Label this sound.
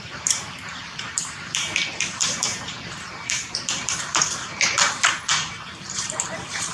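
monkey foraging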